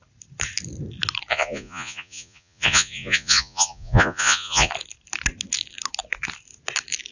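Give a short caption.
Close wet mouth sounds straight on the silicone ear of a binaural microphone: lip smacks, kisses and nibbling make irregular wet clicks and pops.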